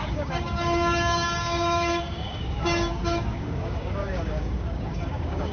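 A vehicle horn honking: one long blast of about a second and a half, then two short toots about a second later, over voices and street noise.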